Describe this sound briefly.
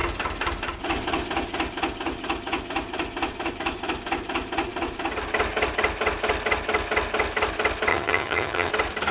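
Lanz Alldog A1806 tractor's diesel engine running, a steady, even knocking beat.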